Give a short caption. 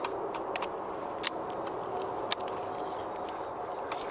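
Knife blade scraping down a wooden stick, shaving off thin curls for a feather stick, with occasional sharp clicks over a steady background hiss.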